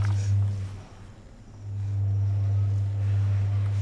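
A steady low electrical hum that drops out for about a second and then comes back, with brief paper rustling near the start as a sheet of card pages is moved.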